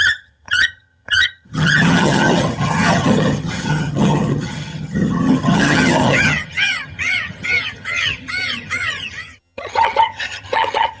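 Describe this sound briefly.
A sequence of different animal calls.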